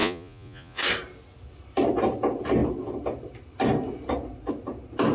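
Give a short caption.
Hand screwdriver taking out the screws that hold a Maytag dryer's control console, to get at the timer: irregular small clicks, scrapes and knocks of metal tool on screw and plastic panel.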